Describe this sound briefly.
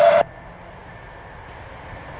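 Passenger train of PKP Intercity coaches passing close by.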